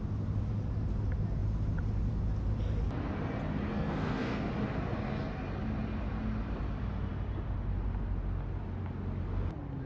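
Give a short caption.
Outdoor traffic and engine noise with a steady low rumble and people talking in the background. The mix changes abruptly several times.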